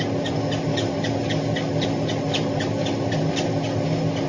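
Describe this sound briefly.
Electric treadmill running with a steady motor hum, and regular footfalls of someone walking on the moving belt.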